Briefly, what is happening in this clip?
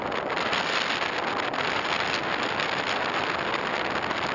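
Steady, dense rush of airflow and motor-and-propeller noise from an X8 model plane in flight, heard through the GoPro mounted on it, with wind buffeting the camera's microphone.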